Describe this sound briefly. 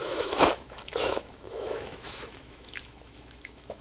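A person slurping and chewing a mouthful of hot instant ramyeon noodles in broth.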